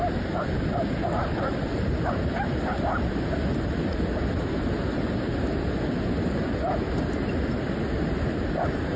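Dogs barking and yipping while playing: several short barks in the first three seconds, one near seven seconds and a couple more near the end, over a steady rush of ocean surf.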